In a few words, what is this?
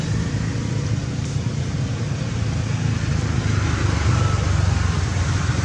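background noise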